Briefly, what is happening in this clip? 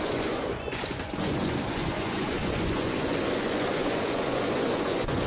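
Fireworks display.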